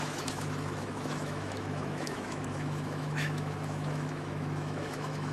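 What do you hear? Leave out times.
Steady low hum of a ship's machinery, with water washing against the hull and a few faint knocks.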